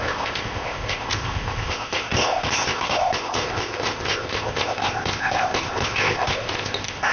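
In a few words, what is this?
voices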